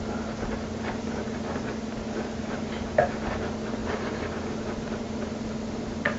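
A low steady hum with a few faint, short clicks and taps, two of them a little louder.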